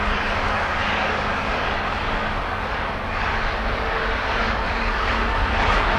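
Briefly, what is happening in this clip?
Diesel freight locomotive hauling a coil train, its engine running in a steady low drone that grows louder as it approaches.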